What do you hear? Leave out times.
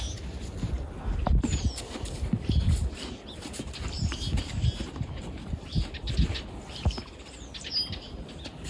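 Small birds chirping on and off in the background.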